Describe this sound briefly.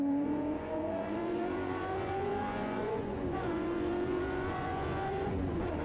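Shelby Mustang GT350R's 289 V8 at full racing load, heard from inside the cabin.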